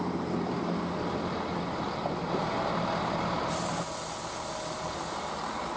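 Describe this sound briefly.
Class 158 diesel multiple units' underfloor diesel engines running as trains pull out.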